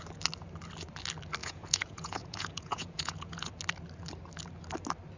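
Close-up chewing of a mouthful of shrimp sushi: a quick run of wet mouth clicks and smacks that stops about a second before the end, over a faint steady low hum.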